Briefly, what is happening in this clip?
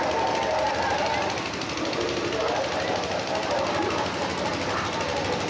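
A dense crowd of voices in a busy street, over a steady, rapid mechanical rattle.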